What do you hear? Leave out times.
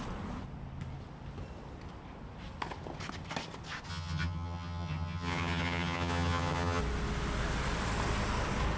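Tennis rally.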